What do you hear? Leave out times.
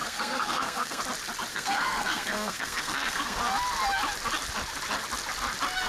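A crowded flock of domestic ducks, mostly Pekins, quacking and chattering without pause, with some louder honking calls among them.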